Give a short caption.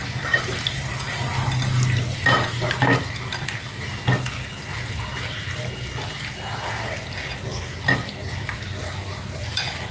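Food frying with a faint sizzle in a clay pot while a utensil stirs it, knocking and clinking against the pot now and then.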